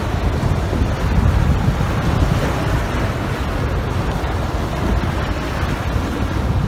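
Strong wind buffeting the microphone, a steady low rumble, over surf breaking on the beach.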